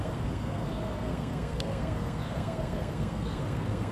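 Outdoor background: a steady low rumble with faint short tones recurring about once a second, and a single sharp click about one and a half seconds in.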